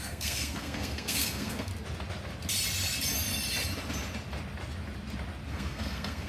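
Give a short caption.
Freight cars (tank cars, covered hoppers and coal gondolas) rolling past with a steady low rumble, their steel wheels squealing and screeching on and off through most of the stretch.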